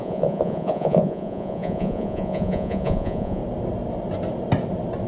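A utensil stirring a thick cream sauce in a metal saucepan, clinking and scraping against the pan in quick clicks for the first three seconds or so. Then the stirring stops, leaving a steady low hum and a single tap near the end.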